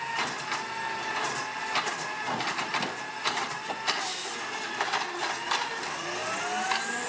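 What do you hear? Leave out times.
CNG Autocar ACX garbage truck with a Dadee Scorpion automated side-loader arm at work: the engine's pitch rises and falls in long sweeps as the truck revs and moves off.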